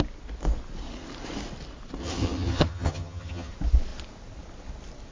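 Footsteps on dry, brushy ground and the rustle of clothing and gear, with a few sharp clicks and low thumps.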